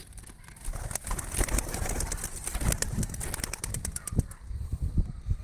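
Young homing pigeons taking off when released for their first training toss, their wings clapping and flapping rapidly. It opens with a sharp, loud burst, and the flapping thins out after about four and a half seconds as the birds fly off.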